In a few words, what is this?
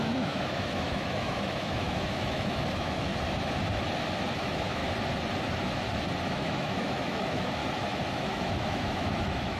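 waterfall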